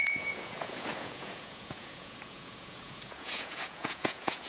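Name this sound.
splitting wedge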